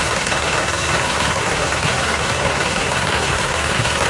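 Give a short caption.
New Holland 3930's three-cylinder diesel engine idling steadily.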